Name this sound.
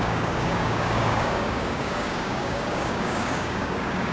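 ambient noise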